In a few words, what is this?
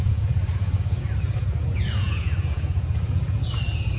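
animal call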